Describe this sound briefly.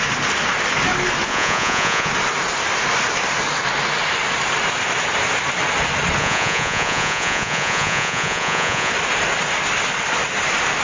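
Hail and heavy rain pelting a corrugated metal roof: a dense, steady clatter.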